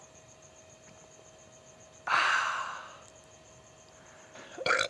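A man lets out a long, satisfied breathy 'ahh' after a swig of canned beer; it comes suddenly about two seconds in and fades over about a second. A couple of short breathy sounds follow near the end.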